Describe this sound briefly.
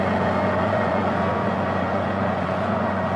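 The Cummins 855 cubic-inch six-cylinder diesel of a New Holland Versatile 9684 four-wheel-drive tractor, running under load while pulling a ripper.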